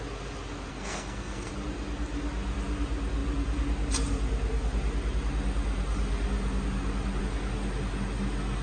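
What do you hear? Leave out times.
2004 Ford Thunderbird's 3.9-litre V8 engine running steadily, its tailpipe fed into a shop exhaust-extraction hose.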